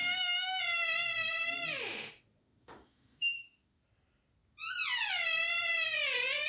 Sound effects > Objects / House appliances
DOORCreak-Samsung Galaxy Smartphone Master Bathroom, Squeaks Nicholas Judy TDC
Master bathroom door squeaking and creaking.